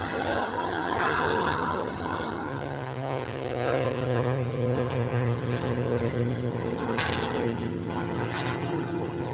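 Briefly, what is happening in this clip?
Beechcraft King Air 350i twin turboprop flying past.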